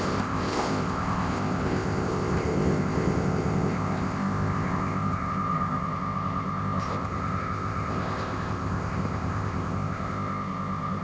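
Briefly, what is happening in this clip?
RC airplane's motor and propeller running steadily in flight, picked up by a camera mounted on the plane.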